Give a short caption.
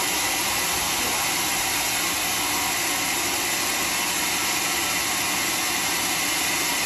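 Homemade band sawmill running with its blade cutting through a golden-teak beam.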